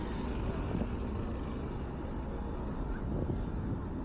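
Steady rumble of city road traffic, with no single event standing out.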